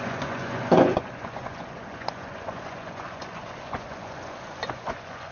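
Soy-based braising sauce bubbling in a pot of chicken drumettes, a soft steady hiss with faint scattered pops. A short, louder noise comes about half a second in.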